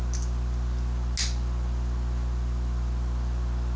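A steady low electrical hum on the recording, with a couple of faint computer key taps near the start and one sharper single click about one and a half seconds in, as the typed code is submitted.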